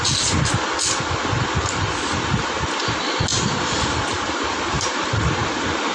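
Wet mouth clicks and lip smacks from a person licking food off her fingers, several close together at first, then a few scattered. Under them runs a constant low, fluttering rumble like air from a fan on the microphone.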